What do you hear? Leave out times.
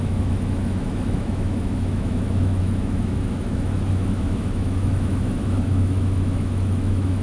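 Cabin noise of a small propeller plane in flight: a loud, deep, steady engine and propeller drone that holds constant throughout.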